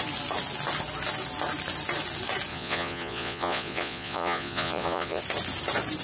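Sliced onions sizzling in hot oil in a wok as a spatula stirs them, the spatula scraping and tapping the pan in irregular clicks.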